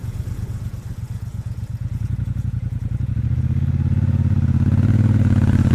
the sound of riding on a bonneville speedmaster motorcycle, such wind